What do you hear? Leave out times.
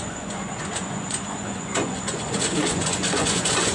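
Straight-stitch sewing machine worked slowly by hand while fabric is guided under the presser foot.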